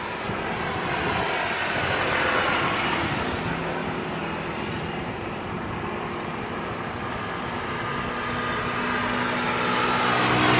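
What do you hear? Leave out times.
Airbus KC-30A tanker (A330-200 MRTT) taxiing on its two General Electric CF6-80E1 turbofans: a steady jet whine with a low rumble.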